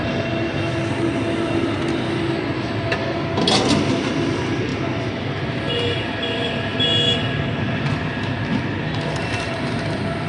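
Steady mechanical drone and hiss of a busy street-food kitchen, with a single sharp clatter about three and a half seconds in.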